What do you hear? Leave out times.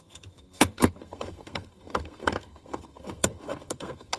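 Hand tools working the 10 mm nuts on a BMW E60's fuel pump access cover.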